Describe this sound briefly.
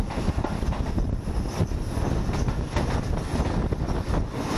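Passenger train running at speed, heard at an open carriage door: a loud, steady rumble of wheels on the rails mixed with rushing air.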